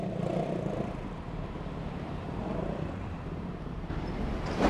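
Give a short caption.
Street traffic noise.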